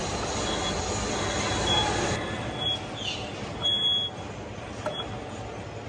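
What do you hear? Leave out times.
Old vertical turret lathe cutting metal: a steady machine noise with several brief high-pitched squeals.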